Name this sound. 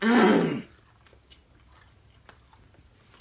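human voice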